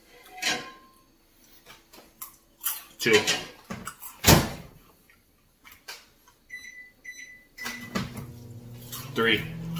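Microwave oven keypad beeping three short times, then the oven starting up with a steady hum near the end.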